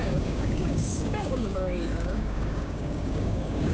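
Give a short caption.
Steady low rumble of a moving bus's engine and road noise heard from inside the passenger cabin, with indistinct voices over it.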